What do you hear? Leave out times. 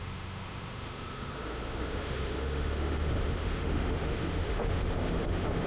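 Motorcycle engine running on the move.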